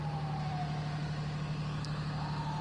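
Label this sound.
siren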